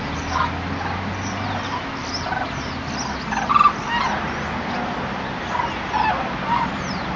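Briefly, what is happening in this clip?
A migrating flock of common cranes calling in flight, with many short calls coming at irregular intervals and overlapping, some nearer and louder than others.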